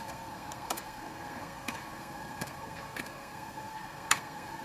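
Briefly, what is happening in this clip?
Scattered single clicks from a laptop's keys being pressed, irregularly spaced.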